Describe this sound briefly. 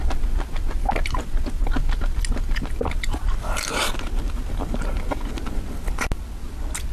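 Close-miked biting and chewing of a coated ice cream bar: irregular crunching bites into its hard shell, with chewing between.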